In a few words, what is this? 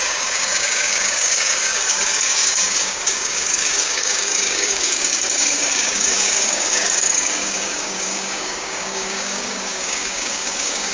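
airplane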